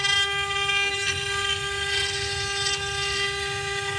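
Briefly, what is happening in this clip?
4-axis CNC router spindle carving a wooden sofa leg turning on the rotary axis: a steady high whine with a rasping cutting noise over it that swells and fades as the bit works.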